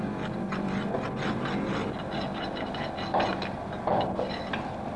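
Farrier's rasp filing the clinched nail heads flush on a pony's hoof: a run of repeated scraping strokes, the last stage of shoeing. Two brief louder sounds come about three and four seconds in.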